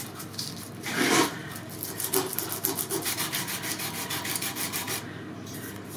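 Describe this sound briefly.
Metal sword blade being rubbed down by hand with an abrasive: quick, rhythmic rubbing strokes.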